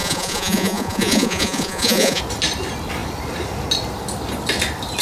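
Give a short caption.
Steel crucible lifting tongs, hung on a chain, knocking and clinking against the crucible and furnace rim as they are lowered and clamped around a crucible of molten metal. A few scattered metallic knocks.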